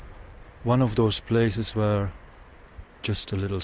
program: sound constructions
chat with kim cascone during the sound constructions / das kleine field recordings festival performances:
Trying to connect
[2]uno has launched into your reality [2]uno: radio aporee
[2]uno: START
[1]kim1: ok
[2]uno: dfdfdf
[2]uno: START!
[1]kim1: greetings from a sunny coastal town
[1]kim1: south of san francisco
[2]uno: applaus over...
[1]kim1: I'm going to be performing a piece that was done in
[1]kim1: collaboration with Leif.e.Boman
[1]kim1: who in 1998 was invited to Sarajevo
[1]kim1: to make a piece dealing with the war there
[1]kim1: he went to a small suburb
[1]kim1: and collected blocks found in the rubble of a bombed residential home
[1]kim1: he then took those blocks and built a wall
[1]kim1: surround a soldiers HQ
[1]kim1: surrounding
[1]kim1: which was part of an art exhibition
[1]kim1: he then took samples from the materials used in the blocks
[1]kim1: and performed a emission spectroscopy analysis
[1]kim1: and turned the frequencies into sound files
Berlin, Deutschland